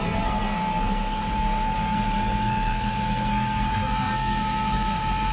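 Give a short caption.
Gas turbine engine of a turbine-powered motorcycle at full throttle on a speed run: it cuts in suddenly, its whine rises in several glides as the bike accelerates, holds a steady high pitch.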